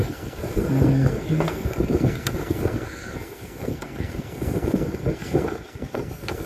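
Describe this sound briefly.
Wind buffeting the microphone as a rough, uneven low rumble, with a few light knocks scattered through it.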